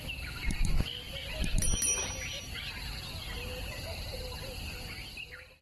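Outdoor ambience of insects chirring steadily, with birds calling faintly over it. There are a couple of sharp knocks about a second in and again near two seconds, the second with a brief high ringing note. The sound cuts off suddenly near the end.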